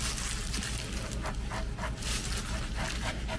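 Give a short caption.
A kitchen knife scraping and slicing along the skin of a raw yellowtail fillet as it is skinned on a wooden cutting board: a run of short, irregular scratchy rasps.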